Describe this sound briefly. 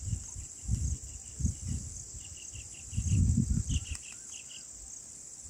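Steady high-pitched insect chorus.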